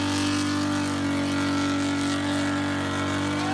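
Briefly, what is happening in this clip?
SUV engine held at high revs as it churns through a mud bog, its note sagging and climbing slowly.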